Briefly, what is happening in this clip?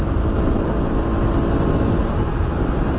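Honda CRF250L's single-cylinder four-stroke engine accelerating through the gears.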